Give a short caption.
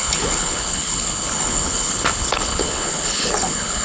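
Steady high-pitched insect drone over faint outdoor ambience.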